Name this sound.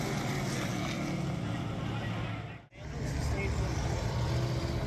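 race car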